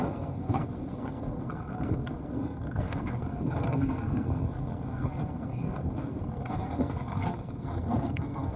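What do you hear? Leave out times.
Alpine coaster sled running down its metal rail: a steady low rumble from the wheels on the track, with occasional short clicks.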